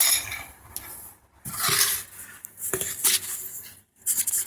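Metal clinks and scrapes from a refrigeration flaring and tube-expanding tool being worked and handled: a sharp clink about a quarter second in, the loudest, then a few shorter scrapes and knocks about two, three and four and a half seconds in.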